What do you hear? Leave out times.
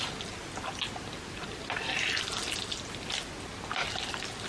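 Close-miked wet eating sounds of saucy black bean noodles.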